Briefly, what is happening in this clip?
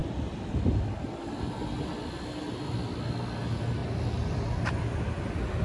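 Steady low rumble of city street noise.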